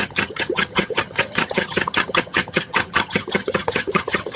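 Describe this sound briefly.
A metal spoon beating liquid briskly in a plastic basin.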